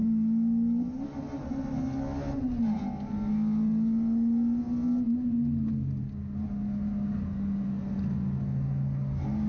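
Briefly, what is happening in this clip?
Honda Integra DC5's four-cylinder engine, fitted with an aftermarket full exhaust and intake, heard from inside the cabin on track. The engine note climbs under hard acceleration and drops sharply several times at gear changes and braking, under steady road and wind noise.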